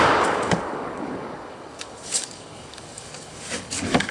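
The echo of a TriStar Viper G2 semi-automatic shotgun's shot, fading away over about a second and a half. A few light clicks and knocks follow, two seconds in and near the end.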